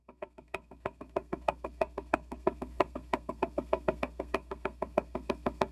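Rapid, evenly spaced knocking, about six knocks a second, over a steady low hum; it stops suddenly near the end.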